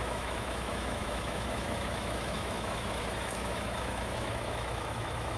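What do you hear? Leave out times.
Scania R tractor unit's diesel engine idling steadily.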